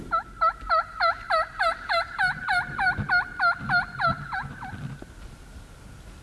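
A run of about fifteen turkey yelps in an even rhythm, roughly three a second, fading out at about five seconds.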